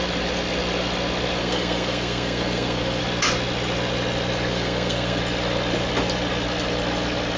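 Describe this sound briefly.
Aquarium air bubbler running steadily: an even fizz of rising bubbles over a steady low hum.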